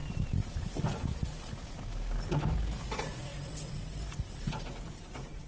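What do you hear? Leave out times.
Potatoes sizzling in hot oil in a kadai, with sharp clinks and knocks of a metal spatula against the pan as the fried pieces are lifted out into a steel bowl.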